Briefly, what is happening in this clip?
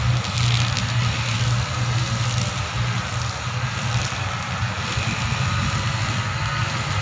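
Wind blowing across the microphone, a steady rushing noise over a constant low hum.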